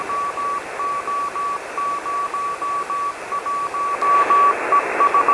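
GB3VHF 2 m propagation beacon sending its Morse code callsign ident, received through a web SDR: one tone keyed on and off in dots and dashes over steady receiver hiss.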